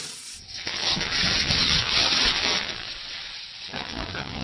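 Lithium-ion 18650 cell in thermal runaway after overheating on a hot stove, venting a loud hissing jet of sparks and flame. The hiss is strongest for the first few seconds, then dies down.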